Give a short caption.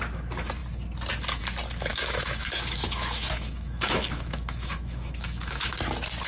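Foil booster-pack wrappers crinkling and rustling as the packs are picked up and laid onto a stack, with scattered light crackles and taps.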